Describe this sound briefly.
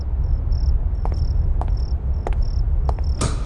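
Crickets chirping in short, evenly repeated high chirps, with a few sharp clicks in between.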